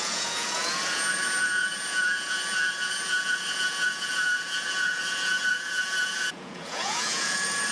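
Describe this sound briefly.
Angle grinder spinning up to speed with a rising whine and running against a steel bar, its pitch settling and the level wavering as it works the metal.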